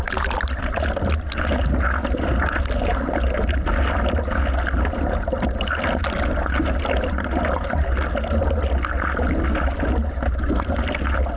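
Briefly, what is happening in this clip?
Seawater sloshing and splashing around a surfboard-mounted camera as the surfer paddles, over a steady low rumble.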